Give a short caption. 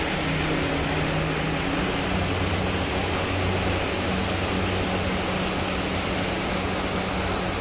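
Waterfall pouring over a wide rock ledge: a steady rush of falling water.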